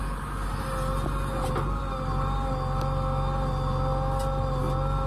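JCB 3DX backhoe loader's diesel engine running under load with a steady hydraulic whine as the backhoe arm swings back and lowers into the pit, with a few short clanks.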